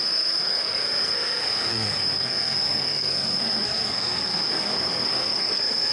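Crickets trilling in a steady, unbroken high-pitched tone.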